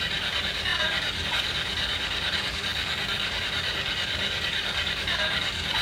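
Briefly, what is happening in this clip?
SB7 spirit box sweeping through radio stations: a steady hiss of static with rapid chopping.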